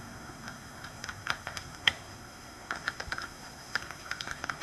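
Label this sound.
screwdriver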